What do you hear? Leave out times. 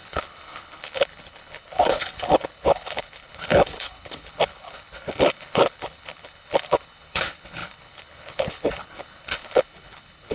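Sprue cutters snipping plastic model-kit parts from the sprue.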